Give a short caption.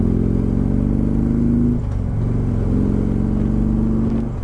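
2015 Harley-Davidson Freewheeler trike's Twin Cam 103 V-twin on its stock exhaust, heard from the rider's helmet.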